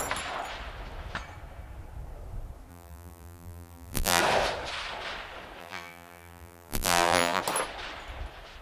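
Four rifle shots from an AR-15 with a 24-inch .223 Wylde barrel, firing 75-grain .223 rounds, spaced unevenly a few seconds apart, each followed by a long echoing tail. Wind rumbles on the microphone throughout.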